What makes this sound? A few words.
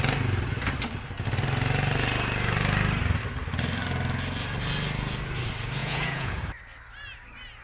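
motorcycle engine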